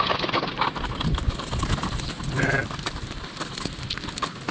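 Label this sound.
livestock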